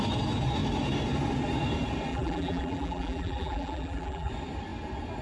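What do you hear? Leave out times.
Thameslink Class 700 electric multiple unit running through the station.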